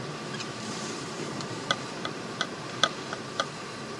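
Car interior while driving on a snowy road: a low steady rumble, with about half a dozen light, unevenly spaced ticks in the second half.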